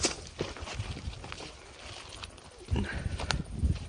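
Footsteps of a walker on a sandy bush track: a series of steps with sharp clicks roughly once a second and low thuds underfoot.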